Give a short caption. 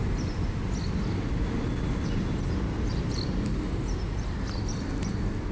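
Outdoor park ambience: a steady wind rumble on the microphone, with birds chirping in short, repeated high calls throughout.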